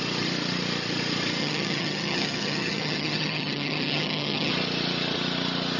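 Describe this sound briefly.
The petrol engine of a 3-inch portable water pump running under load, pumping water to flush sand out of a 63 mm HDPE water main.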